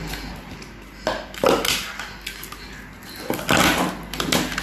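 Eating sounds: fingers picking grilled tilapia apart in an aluminium foil tray while chewing with the mouth open, in a handful of short crackly bursts.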